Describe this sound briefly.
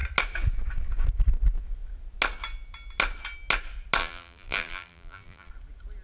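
Pistol shots heard close up from the shooter's position.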